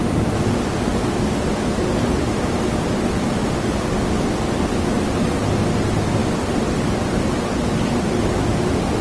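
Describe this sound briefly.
Steady room tone.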